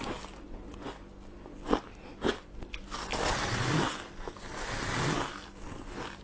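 Close-miked biting and chewing of packed shaved ice: a few sharp cracks about two seconds in, then two longer stretches of squeaky, crunchy chewing.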